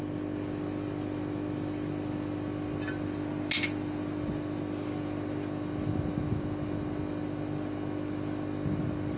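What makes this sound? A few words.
machine hum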